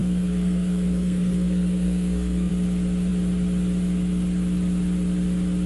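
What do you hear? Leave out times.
Steady low electrical hum with a few fainter tones above it and a faint hiss, unchanged throughout: line noise on the broadcast audio feed, with no sound from the track coming through.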